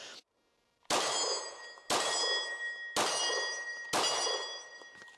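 Four shots from a Glock pistol fitted in a Recover AR-15-style carbine conversion, about one a second. Each shot is followed by a ringing clang that dies away over about a second.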